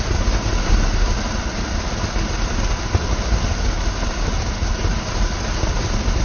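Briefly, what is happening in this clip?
Sky King Gold Feast crackling fountain firework burning, a steady hissing spray of sparks with dense crackling throughout.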